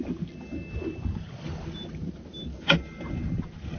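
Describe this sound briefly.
Steady low motor hum aboard a center-console fishing boat, with wind and water washing around it and a few sharp knocks.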